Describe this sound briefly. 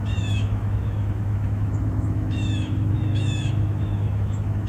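A crow-like bird calling with short, harsh caws, five in all.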